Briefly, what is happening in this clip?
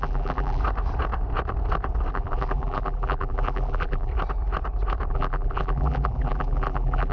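Triumph TR5's straight-six engine running as the car drives along a wet road, with tyre hiss and wind noise on the microphone.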